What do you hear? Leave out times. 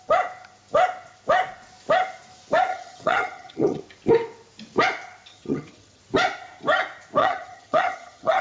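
Recorded dog barking played through a small Bluetooth speaker.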